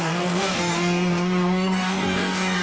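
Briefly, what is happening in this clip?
Rally car engines running hard at high revs as the cars slide through a tight hairpin, one car after another.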